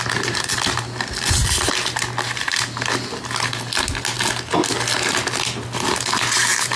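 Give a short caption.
Foil wrapper of a 2019-20 Panini Illusions basketball card pack crinkling and tearing as it is pulled open by hand, in many irregular crackles.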